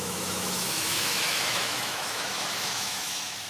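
Semi-trailer truck driving past on a highway: engine hum and tyre rush swell as it comes by, then ease off as it moves away.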